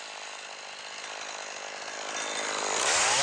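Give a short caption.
Two-stroke chainsaw revving up in short bursts and dropping back to idle several times.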